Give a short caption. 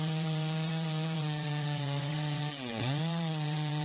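Stihl MS660 two-stroke chainsaw cutting into a teak trunk at full throttle, its engine note steady under load. The throttle is let off several times: briefly.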